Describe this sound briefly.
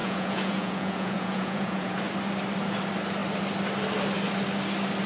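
Demolition excavator's diesel engine running with a steady hum, with an occasional crack or knock from the building being pulled down.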